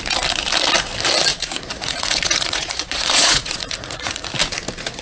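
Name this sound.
card pack wrapper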